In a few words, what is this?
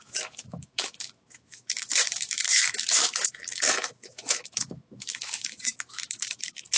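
card pack wrapper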